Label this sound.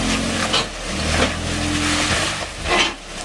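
pickup truck engine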